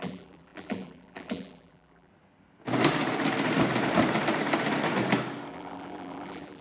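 Friden Model S10 electromechanical calculator: a few keys click down, then about 2.6 seconds in its motor-driven mechanism runs loudly for about two and a half seconds through a multiplication. It winds down into a quieter hum with a last click near the end. The run completes without sticking.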